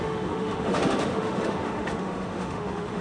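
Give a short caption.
Car driving along a lane: a steady mix of engine and tyre noise heard from inside the cabin, with a steady hum running through it.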